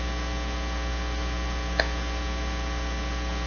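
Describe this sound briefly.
Steady electrical mains hum with a stack of even overtones, unchanging throughout.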